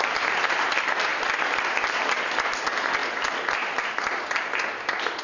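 Audience applauding, a dense patter of many hands clapping that fades down near the end.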